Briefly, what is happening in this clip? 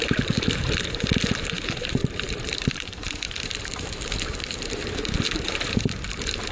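Water sloshing and crackling against an underwater camera as a snorkeler swims, heard muffled through the housing.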